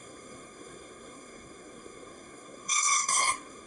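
Rubber squeaky dog toy squeaking twice in quick succession about three seconds in, as a puppy chews on it.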